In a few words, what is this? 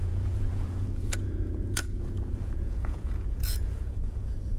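fishing reel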